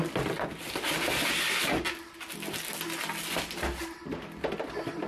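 Cardboard packaging and polystyrene foam end caps rubbing, creaking and knocking as a plastic-wrapped flatbed scanner is slid out of its box and set down on a table. There is a burst of crinkly rustling about one and a half seconds in, and a few sharp knocks near the end.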